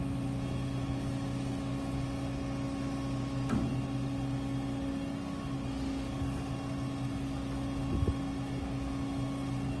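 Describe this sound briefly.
Marine travel lift's engine running steadily as the lift drives along the slip carrying a boat in its slings.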